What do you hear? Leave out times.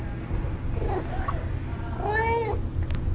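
Newborn kitten mewing.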